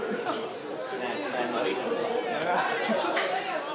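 Many voices of onlookers and players talking and calling over one another, with one sharp knock about three seconds in.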